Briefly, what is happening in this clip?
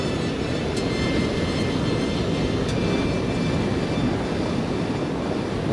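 Steady low rumble of sea surf washing over a rocky shore, with faint steady high tones above it.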